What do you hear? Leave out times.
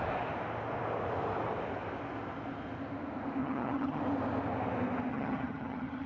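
Steady road traffic noise from passing cars.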